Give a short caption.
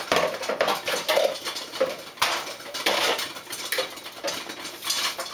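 Pots, pans and bowls clattering and knocking irregularly as they are shifted about while someone rummages through a kitchen cabinet for a bowl.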